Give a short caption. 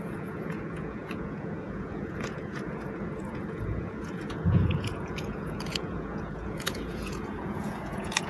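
Dog eating meat scraps.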